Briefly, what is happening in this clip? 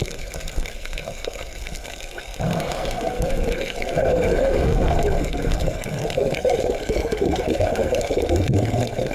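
Muffled underwater sound picked up through a GoPro's waterproof housing: water moving and sloshing around the camera in uneven swells, with a few sharp knocks.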